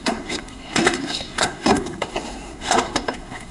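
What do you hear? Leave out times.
Irregular metal clinks and knocks as a cast carburetor is worked by hand onto the intake manifold studs of an old forklift engine, a tight fit past the starter. The knocks are scattered.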